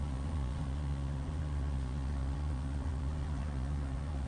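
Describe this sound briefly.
A car's engine running steadily, heard from inside the cabin as a continuous low drone while the car drives.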